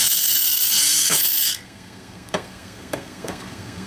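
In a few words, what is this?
drill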